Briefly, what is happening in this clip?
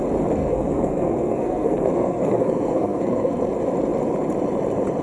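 Landyachtz cruiser longboard's wheels rolling steadily over asphalt, a continuous rumble with no break.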